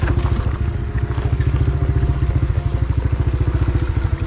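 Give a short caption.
Motorbike engine running with a fast, even pulsing beat as the bike labours up a rough rocky track.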